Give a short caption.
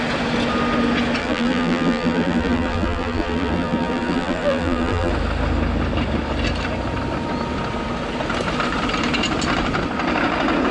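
Engines running steadily with a constant low hum, while a backup alarm on heavy landfill machinery beeps on and off in short runs.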